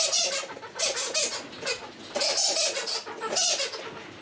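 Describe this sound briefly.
Common squirrel monkey squeaking in repeated short, high-pitched bursts.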